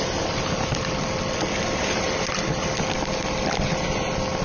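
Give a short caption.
Wind buffeting the microphone over the wash of the sea, with a steady hum underneath.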